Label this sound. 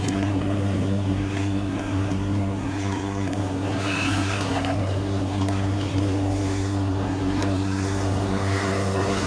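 motor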